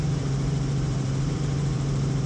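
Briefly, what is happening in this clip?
Helicopter in flight, its engine and rotors making a loud, steady drone with a strong low hum that does not change.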